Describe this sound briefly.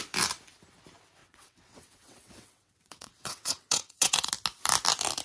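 Blue leather skirt being ripped apart by hand: several separate bursts of tearing.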